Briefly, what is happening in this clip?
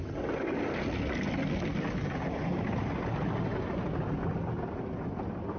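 Oasis Typhoon touch-free car wash spraying a car, heard from inside the cabin.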